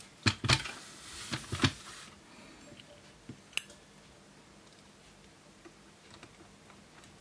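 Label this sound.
hardware handling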